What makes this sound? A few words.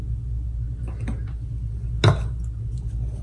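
handling knocks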